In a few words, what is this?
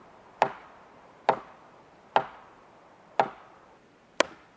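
wood striking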